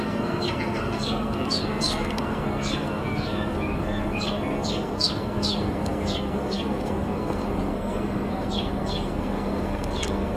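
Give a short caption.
Comco Ikarus C-42 FB100 microlight's four-cylinder Rotax engine and propeller droning steadily overhead. Many short, high bird chirps sound over it throughout.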